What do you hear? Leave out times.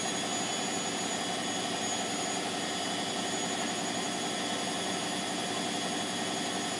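Bosch WVT 1260 front-loading washing machine in its final spin, the drum and motor accelerating toward the 1200 rpm top speed.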